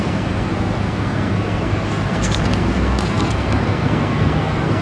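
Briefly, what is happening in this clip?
Wind noise on the camera microphone.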